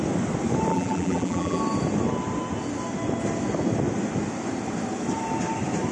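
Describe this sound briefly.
Ex-JR East 205 series electric commuter train running on rails: a steady rumble of wheels and running gear with short high-pitched wheel squeals coming and going.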